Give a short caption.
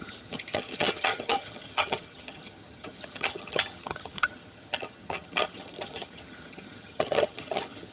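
Wooden sticks clattering and knocking against one another as they are sorted from a pile and stood in a small metal wood stove, with clinks against the stove's sheet metal.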